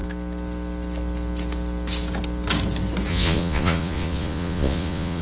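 A steady electrical mains hum with many overtones, quiet throughout. Faint rustles and light knocks come from about the middle on.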